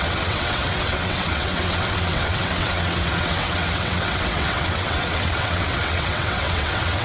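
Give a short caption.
N gauge model trains running on the layout's track: a steady rolling rumble of small wheels and motors.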